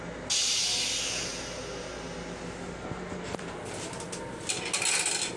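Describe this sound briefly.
Steady rumble and hum of a Long Island Rail Road M7 electric railcar, heard from inside its small restroom.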